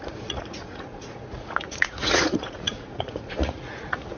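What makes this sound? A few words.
eating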